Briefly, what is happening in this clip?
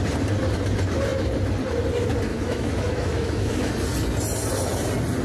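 CN freight train of double-stacked intermodal container cars passing close by: a loud, steady rumble of wheels on rail, with the clickety-clack of the wheels over rail joints.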